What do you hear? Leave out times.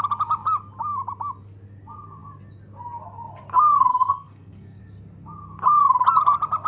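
Zebra dove (local perkutut) cooing.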